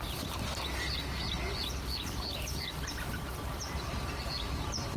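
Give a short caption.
Dogs gnawing on bones and scraps.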